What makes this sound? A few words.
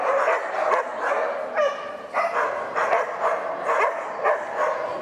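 dog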